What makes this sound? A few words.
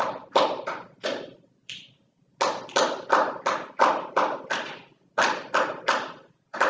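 hand clapping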